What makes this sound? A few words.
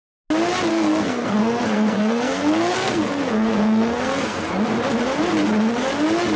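race car engine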